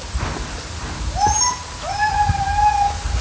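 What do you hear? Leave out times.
Huskies whining.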